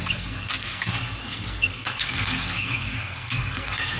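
Women's doubles badminton rally: several sharp racquet strikes on the shuttlecock, with sports shoes squeaking and feet landing on the wooden court floor.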